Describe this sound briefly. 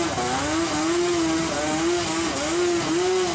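Quad-bike (ATV) engines running as the machines pick their way down a muddy trail, their pitch rising and falling in a steady wavering pattern with the throttle.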